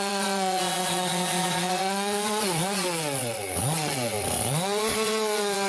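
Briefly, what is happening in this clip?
Ported Husqvarna 576XP two-stroke chainsaw with a dual-port muffler and 28-inch bar.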